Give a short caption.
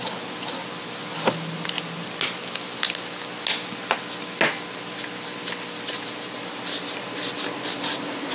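Copic alcohol marker working on paper: faint scratching of the nib across the sheet.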